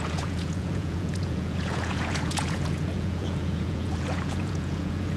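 A boat's outboard motor running steadily at low revs, giving a low, even hum, with a few light clicks and knocks on top.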